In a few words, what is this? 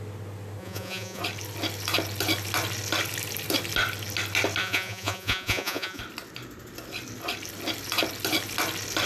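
spatula stirring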